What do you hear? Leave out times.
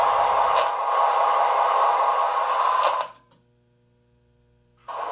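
MTH O-scale model diesel locomotive (Western Maryland SD40-2 with ProtoSound 2) running on track, its onboard speaker playing a steady diesel engine sound over motor noise.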